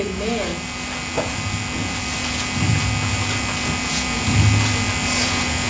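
A steady low electrical hum, mains hum picked up through the microphone and sound system, swelling briefly a couple of times. Faint voices are heard at the very start.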